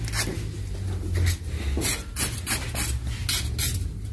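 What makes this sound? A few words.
wire scraping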